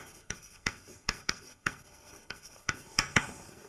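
Chalk writing on a blackboard: an irregular run of sharp taps and short scratches as letters are written, the loudest strokes a little after three seconds in.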